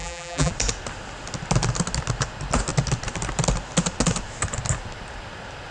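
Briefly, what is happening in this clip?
Typing on a computer keyboard: irregular runs of keystrokes with short pauses between them.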